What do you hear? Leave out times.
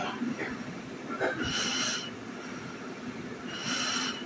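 A person's slow, steady breathing close to the microphone.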